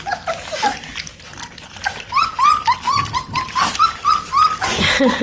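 Bluetick coonhound puppies eating from a shared dish. About two seconds in comes a run of short, arched squeaks and whimpers, roughly three a second, with small clicks from the eating under them.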